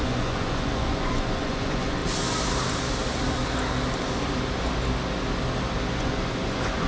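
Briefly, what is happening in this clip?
Taichung MRT train standing at the platform with its equipment running: a steady hum with several held tones.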